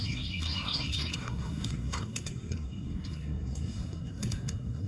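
A songbird singing a fast run of repeated notes for about the first second, with scattered sharp clicks of a metal wrench being handled and fitted onto a bolt, over a steady low background rumble.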